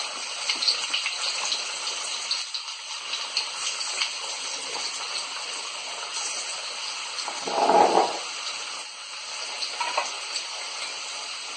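Moong dal pakora batter frying in hot oil in a kadhai over a high flame: steady sizzling with scattered crackles as small dollops are dropped in by hand. About two-thirds of the way through there is a brief, louder burst of sound.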